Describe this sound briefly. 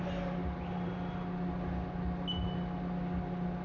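Haas TM-1p CNC mill running a probing cycle.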